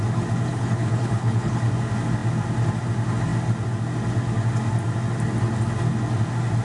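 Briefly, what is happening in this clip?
Fume hood exhaust fan running with a steady hum.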